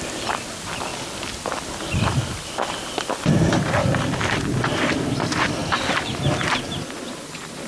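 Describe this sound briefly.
Footsteps on a dirt hiking trail, an irregular run of soft scuffs and steps.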